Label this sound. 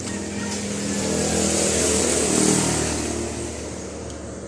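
vehicle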